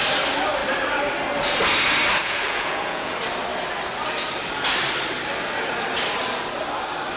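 Loud commotion of shouting voices echoing in a large hall, broken by several sudden loud bursts.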